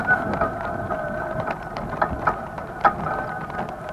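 S12X Vita Monster mobility scooter's electric drive whining steadily while it moves, its pitch drifting a little with speed, with scattered clicks and rattles.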